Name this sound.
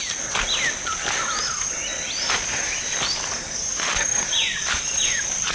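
footsteps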